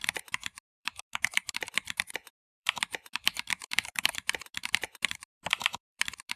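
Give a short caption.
Typing on a computer keyboard.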